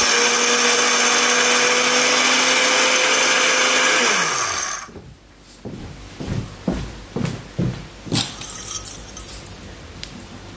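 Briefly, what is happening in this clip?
Countertop blender with a glass jar grinding granola into crumbs.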